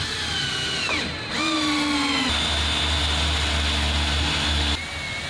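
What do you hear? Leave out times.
Electric drill boring into wood.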